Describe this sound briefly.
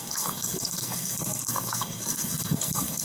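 Cairn terrier drinking from a thin trickle running off an outdoor spigot: quick, irregular wet laps and snaps of the jaws at the stream, with water dripping.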